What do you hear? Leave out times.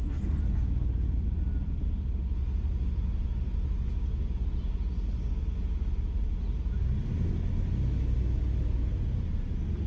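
Jeep Grand Cherokee driving slowly over a dirt trail, a steady low rumble of engine and tyres picked up by a camera on the hood.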